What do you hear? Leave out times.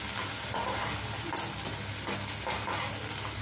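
Chopped onions frying in hot oil in a kadhai, sizzling steadily, while a metal spoon stirs them and now and then clicks and scrapes against the pan. The onions are being lightly browned.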